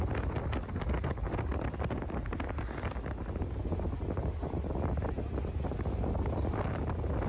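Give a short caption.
Wind buffeting the microphone of a camera carried on a moving motorbike: a loud, low rumble with gusty surges.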